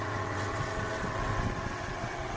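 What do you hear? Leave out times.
Yamaha 40 hp outboard motor running at a steady cruising speed, driving a fiberglass speedboat, with water rushing along the hull.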